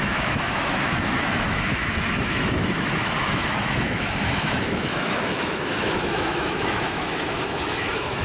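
Jet engines of a Ryanair Boeing 737-800 (CFM56 turbofans) on final approach: a loud, steady rush of engine noise, with a high whine growing stronger in the last few seconds as the airliner passes low overhead.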